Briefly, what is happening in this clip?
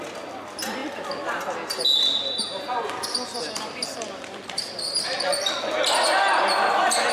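Live basketball play on a hardwood court: the ball bouncing and players' feet on the floor, with two short high-pitched chirps.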